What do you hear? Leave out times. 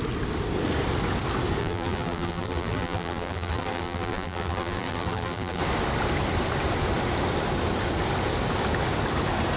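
Steady loud rush of moving water, with wind on the microphone.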